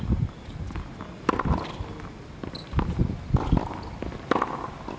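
Tennis ball knocking off rackets and bouncing on a hard court during a rally, sharp hits about every second or second and a half. Near the end the sound briefly drops out, then a louder rumbling background comes in.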